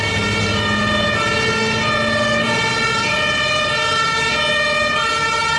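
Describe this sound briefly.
German police two-tone siren sounding its alternating high and low notes.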